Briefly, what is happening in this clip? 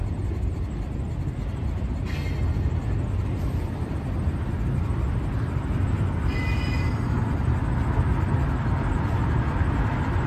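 Double-stack intermodal freight cars rolling slowly over a steel girder bridge: a steady low rumble of wheels on rail.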